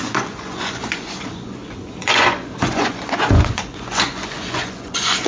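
Cardboard box being cut open and handled: scissors snipping the tape with small clicks, a loud scraping rustle about two seconds in, a dull thump just after three seconds in as the box is set down on the table, then the flaps opened.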